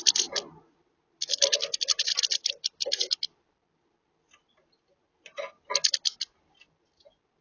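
Goldfinches pecking seed on a plastic feeder tray: three bursts of rapid, sharp taps and clicks, the longest lasting about two seconds.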